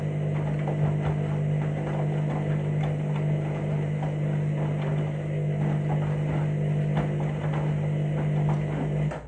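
Front-loading washing machine turning its drum through a wash: a steady motor hum, with water and wet laundry sloshing and knocking inside. The motor cuts off suddenly near the end as the drum comes to a stop.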